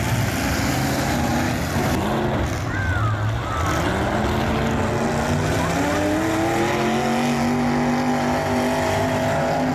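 Demolition derby car engines running hard under load in the pile-up. About three and a half seconds in, one engine revs up, climbing in pitch and then holding high.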